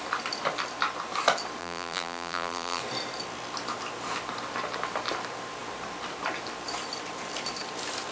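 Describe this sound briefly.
Pug puppy eating at its food bowl: irregular small clicks and crunches of food and the bowl being nosed.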